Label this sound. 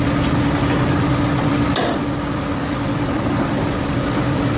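vehicle engine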